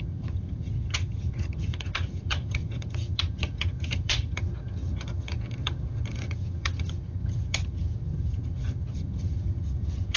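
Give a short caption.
Plastic screen bezel of an HP Chromebook 14a being pressed onto the lid casing, its clips snapping into place in a long string of sharp, irregular clicks.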